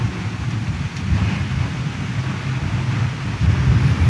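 Low rumbling room noise of a large church congregation getting to its feet, with no clear separate events.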